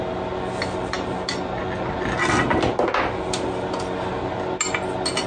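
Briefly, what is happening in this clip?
Scattered clinks and knocks of metal as hold-down clamps and an aluminium plate are taken off a drill press table, over a steady machine hum.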